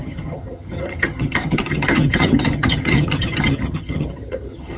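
The NZXT Kraken 360 pump block's mounting screws being turned down by hand: a sharp click at the start, then a run of small clicks and scraping that grows louder in the middle and thins out near the end.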